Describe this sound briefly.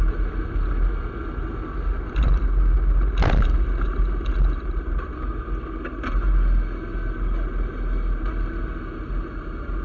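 Loud wind buffeting the microphone of a motorcycle-mounted camera at road speed, with a red shirt flapping hard in the airstream and the motorcycle running underneath.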